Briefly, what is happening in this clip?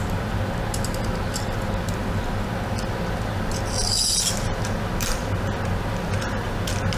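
Small metal clicks and ticks of hand pliers and tools working on a steel motorcycle fork damper rod and its ring.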